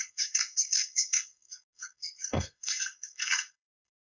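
Quick, crisp crackles and rustles of magazine paper being handled and cut with scissors, with one dull thump about two and a half seconds in.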